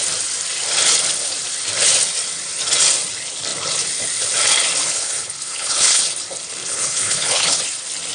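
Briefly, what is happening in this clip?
Spice and onion paste sizzling in a metal saucepan as it is fried down (bhuna).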